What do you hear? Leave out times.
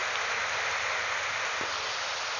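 Heavy rain falling on the open water of a large reservoir, a dense steady hiss.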